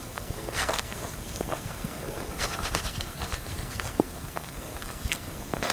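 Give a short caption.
Plastic knife and fork cutting into a sauce-covered wet burrito in a foam takeout container: scattered soft scrapes and taps of the utensils against the food and the foam.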